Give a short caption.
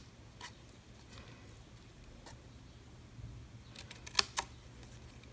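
Small scissors snipping through thin white cardstock, a few short, sharp snips spaced out.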